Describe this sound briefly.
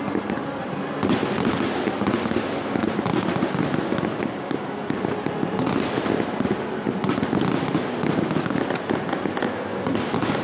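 Large aerial fireworks display: a dense, unbroken run of shell bursts, bangs and crackling.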